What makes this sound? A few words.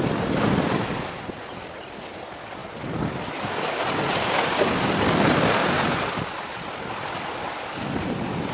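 wind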